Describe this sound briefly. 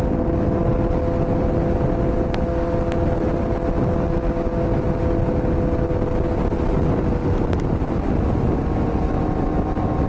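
Kawasaki Z900's inline-four engine running steadily at cruising speed, heard with heavy wind rush.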